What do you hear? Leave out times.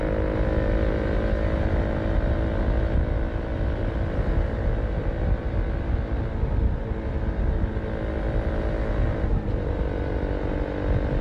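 KTM motorcycle fitted with a long exhaust and dB-killer, heard from on board: the engine note rises under acceleration.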